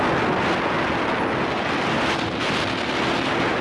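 Wind rushing hard over the camera microphone on a fast-moving motorbike, with the engine faintly underneath; it cuts off suddenly near the end.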